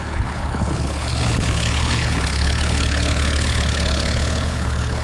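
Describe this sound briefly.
A motor vehicle's engine idling with a steady low hum.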